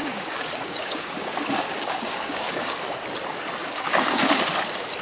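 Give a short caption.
Shallow river running steadily.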